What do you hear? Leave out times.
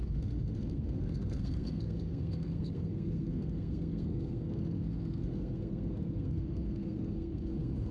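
Airbus A320 cabin noise during the landing rollout: a steady rumble of engines and wheels on the runway with a constant hum, easing off slightly as the aircraft slows.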